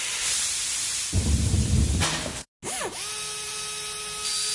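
Steady hiss of a furnace melting platinum, with a low rumble swelling for about a second, then cut off abruptly. After a brief gap, a welding arc starts: a steady hum over a hiss, opening with a short dipping whine.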